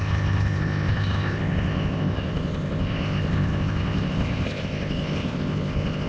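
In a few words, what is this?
boat engine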